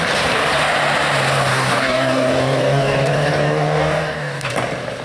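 Four-wheel-drive sprint race car engine running hard at high revs, its note held steady and rising slightly, then dropping away suddenly about three and a half seconds in.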